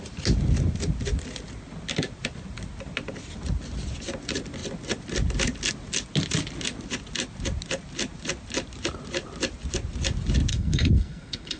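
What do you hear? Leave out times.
Small, irregular metal clicks and ticks from a screwdriver and long-nose pliers working the terminal bolt and nut loose on a sealed lead-acid battery, with a few dull knocks from the handling.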